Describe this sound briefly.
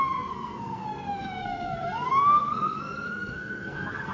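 Ambulance siren sounding a slow wail.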